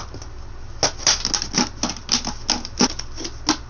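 Thin clear plastic drink bottle crackling and clicking sharply as hands flex and handle it, about a dozen irregular crackles over a few seconds.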